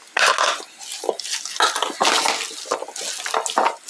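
Wooden spoon stirring diced celery, onion and shredded carrot in a plastic tub: crunchy rustling with irregular knocks against the container, the loudest cluster about half a second in.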